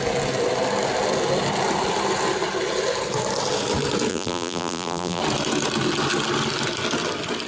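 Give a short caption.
Small electric model locomotive running along the track, its motor and gears whirring with faint clicks from the wheels. The sound grows louder and fades several times as the train comes past and moves away.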